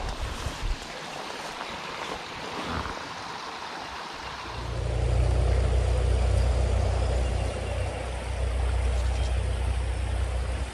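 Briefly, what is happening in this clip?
Small creek running steadily.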